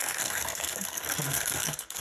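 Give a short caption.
Plastic packaging crinkling and rustling as it is handled, a continuous crackle of small crisp clicks.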